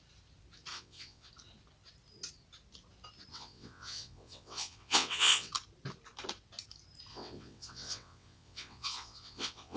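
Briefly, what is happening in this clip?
Close-miked eating of a curried fish head with rice by hand: irregular wet mouth clicks, smacks and crunching as it is chewed.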